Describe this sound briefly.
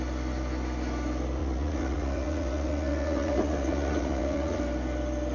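Tractor engine running steadily under the operator.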